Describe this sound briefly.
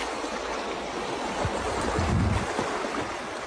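Floodwater rushing and churning steadily through a channel cut in desert sand, with a couple of brief low gusts of wind on the microphone.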